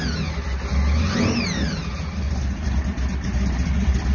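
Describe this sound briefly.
Supercharged V8 engine of a Plymouth GTX muscle car running at idle.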